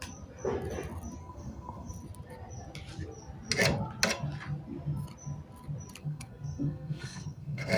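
Scattered sharp clicks and rubbing from a small circuit board and its wires being handled and turned in the fingers, with a low pulsing hum starting about two-thirds of the way in.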